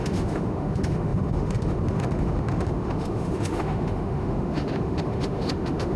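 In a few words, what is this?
handling noise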